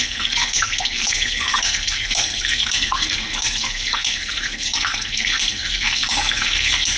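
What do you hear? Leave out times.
Tap water running steadily over a small Thuringian yellow-green hone while a straight razor makes its final finishing passes on it, some edge-trailing like stropping, with repeated short sharp clicks as the blade moves and turns on the wet stone.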